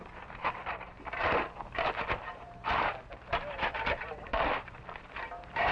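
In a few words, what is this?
shovel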